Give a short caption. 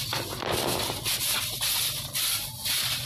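Straw hand broom sweeping a dry dirt floor strewn with straw and chaff: a run of quick, scratchy swishes.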